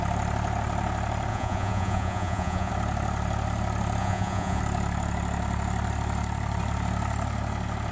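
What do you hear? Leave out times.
Eicher 485 tractor's three-cylinder diesel engine running steadily as it pulls a rotavator, puddling a flooded paddy field.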